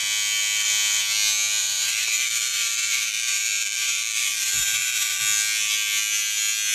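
Corded electric hair clippers running with a steady buzz while trimming a full beard.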